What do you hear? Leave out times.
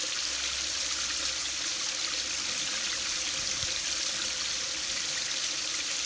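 Small stream pouring over a low weir into a pool: steady splashing and trickling of falling water.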